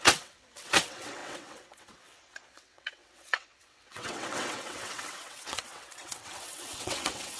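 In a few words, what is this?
chopping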